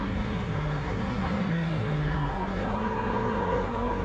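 KTM motorcycle engine running on the move while the rider downshifts, its note stepping up in pitch about a second in and again about two and a half seconds in, over wind noise on the microphone.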